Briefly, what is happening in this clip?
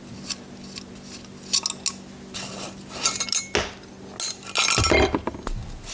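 Hands-on work on bicycle crankset parts.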